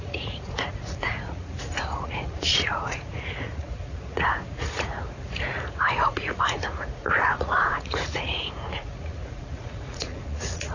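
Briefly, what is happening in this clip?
A woman whispering softly into a close microphone, in short breathy phrases with small clicks between them.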